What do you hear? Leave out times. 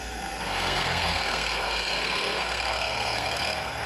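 A bench grinder driven by a washing-machine motor, its green silicon carbide wheel grinding the angles on a brazed carbide lathe tool bit with a steady hiss.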